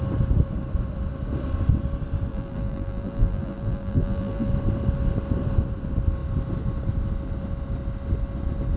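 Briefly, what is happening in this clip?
Motorcycle riding at steady highway speed: wind rush buffeting the microphone over the engine's even drone, with a constant thin whine underneath.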